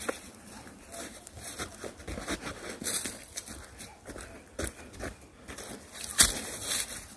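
Irregular rustling and crunching of grass and weeds underfoot as a person walks through overgrown vegetation, with one sharper snap about two-thirds of the way through.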